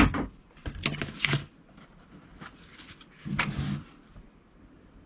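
A paper sheet and a thin styrene board handled on a cutting mat: a few short bursts of rustling and light taps as the printed sheet is lifted and laid onto the glue-sprayed board.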